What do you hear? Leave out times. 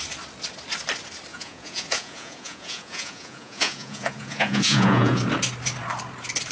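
Handling noise from a potted fishbone cactus and its hanging pot being worked with: rustling and light knocks, with a few louder rustling bursts.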